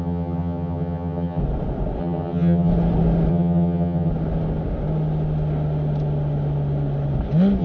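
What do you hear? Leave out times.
Porsche 718 Spyder's 4.0-litre flat-six running through its sports exhaust while driving, the note stepping in pitch at each gear change.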